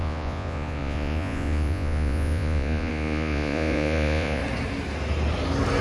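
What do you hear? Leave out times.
Street traffic on a busy main road: a steady rumble of engines and tyres, with several vehicles passing close one after another.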